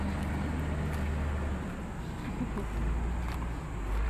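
Heavy diesel engine running at low revs, a steady low drone that drops slightly in pitch about two seconds in.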